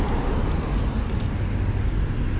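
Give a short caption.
Steady wind and road noise from riding a Xiaomi Mi Pro 2 electric scooter, a deep ragged rumble throughout. Cars pass now and then, their sound swelling and fading.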